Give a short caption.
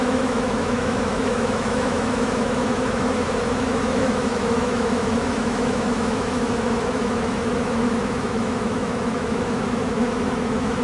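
A swarm of Japanese honeybees in flight, a dense, steady buzzing hum of many wings as the colony issues from its hive to swarm.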